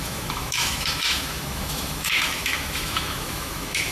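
A few faint, irregular clicks and taps of a metal valve key and gas magazine valve against a plastic HPA adapter as the valve is fitted and screwed in.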